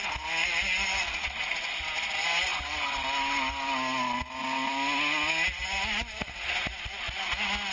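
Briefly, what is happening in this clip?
KZ125 shifter kart's 125 cc two-stroke engine revving hard around a lap. Its pitch climbs.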